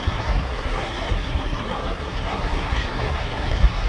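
Steady rushing noise of wind buffeting the microphone over lapping water, with a deep low rumble and no distinct knocks or tones.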